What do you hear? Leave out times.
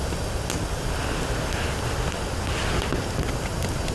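Wood campfire crackling.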